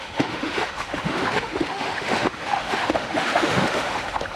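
Muddy pond water splashing and sloshing continuously and irregularly as children wade through it and drag a mesh fishing net.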